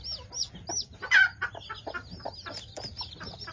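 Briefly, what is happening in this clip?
A flock of week-old chicks peeping constantly in a high, busy chorus.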